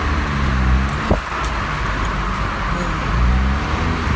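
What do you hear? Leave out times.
Car driving at road speed, heard from inside the cabin: steady road and wind noise under an engine note that rises and falls several times.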